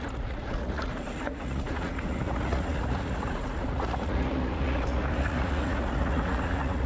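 Mountain bike rolling fast down a dry dirt and rocky trail: a steady rumble and rattle of tyres over the ground, with wind buffeting the bike-mounted camera's microphone.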